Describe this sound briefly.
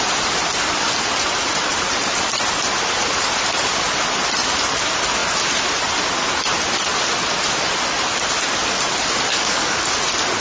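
Steady rain falling, an even hiss with scattered single drops ticking sharply.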